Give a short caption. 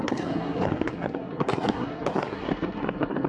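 Many fireworks and firecrackers going off all over a city at once: an unbroken crackle of overlapping bangs and pops with no pause.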